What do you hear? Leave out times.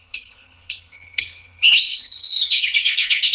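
White-rumped shama (murai batu) singing loud, varied phrases of whistles and chatter with short pauses between them.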